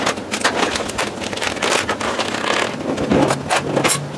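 Kitchen handling sounds: scattered light clicks and knocks with a few brief rustles, the sharpest knocks coming about three to four seconds in.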